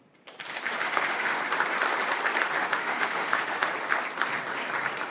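Audience applause: many people clapping together, starting about half a second in and holding steady.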